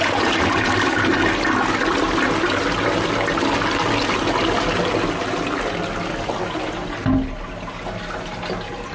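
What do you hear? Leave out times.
Toilet flushing: a knock.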